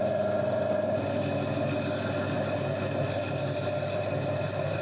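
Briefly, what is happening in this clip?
Gryphon diamond bandsaw running steadily while its blade cuts through the stony skeleton of a Lobophyllia coral: a constant motor hum with a high grinding hiss from the cut.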